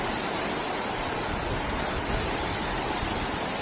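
Fast-flowing floodwater rushing down a street: a steady, unbroken roar of churning water.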